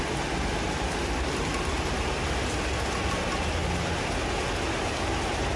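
Steady rain falling, an even hiss with faint scattered drop ticks and a low rumble underneath.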